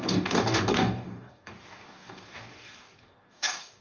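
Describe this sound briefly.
Intermittent knocks and clatter of cookware and utensils being handled.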